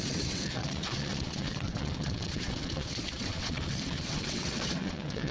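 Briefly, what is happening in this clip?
Wind buffeting the microphone over a steady rush, with many small clicks and knocks as a mountain bike rattles down a rough dirt and rock descent.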